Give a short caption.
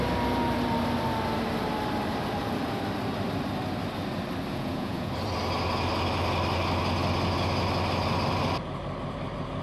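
Diesel-electric locomotive engine running close by.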